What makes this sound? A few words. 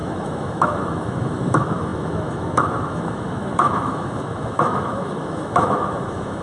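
metal knocking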